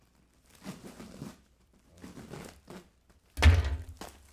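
A damaged cardboard shipping box being pulled open by hand: short bursts of rustling and scraping cardboard and packing tape, then one loud, deep thump about three and a half seconds in.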